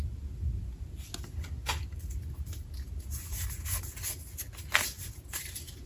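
Foil Pokémon booster-pack wrapper being torn open and the cards handled: a short loud rustle right at the start, then scattered soft crinkles and clicks, over a low steady hum.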